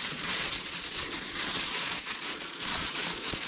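Thin clear plastic wrapping crinkling and rustling as it is pulled off and handled, with a few louder crackles about two and a half seconds in.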